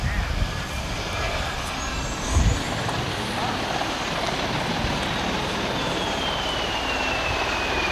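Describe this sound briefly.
F-16 jet engine noise from a departing fighter.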